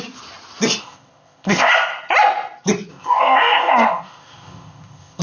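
German Shepherd barking in short sharp barks, breaking about halfway through into a wavering, up-and-down whine lasting about a second, then one more bark near the end.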